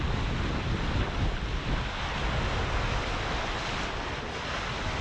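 Wind buffeting the microphone over the steady rush of water along the hull of a catamaran under sail.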